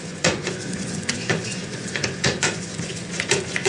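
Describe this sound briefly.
Screwdriver working a screw into the sheet-metal top cover of a Sanyo VHR-7700E video recorder: irregular sharp metallic clicks and taps.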